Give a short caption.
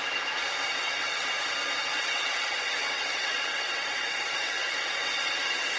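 Loaded grain hopper wagons rolling past on the rails: a steady rumble and hiss of steel wheels on track, with steady high-pitched ringing tones above it.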